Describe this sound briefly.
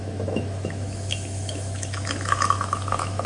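Dark beer poured from a bottle into a glass, glugging and splashing as the glass fills and foams, with a scatter of small clinks. A steady low hum runs underneath.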